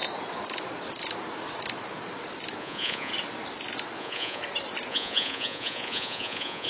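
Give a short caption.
Long-tailed tit calling.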